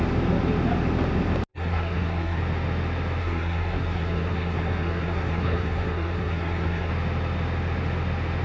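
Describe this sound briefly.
Steady mechanical running noise of the NER Autocar railcar heard from the driver's cab, with a continuous low hum.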